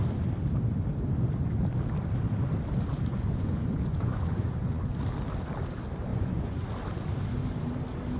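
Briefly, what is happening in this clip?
Wind buffeting the microphone over choppy sea waves washing and splashing close by.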